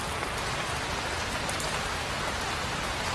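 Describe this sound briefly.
Steady rain falling.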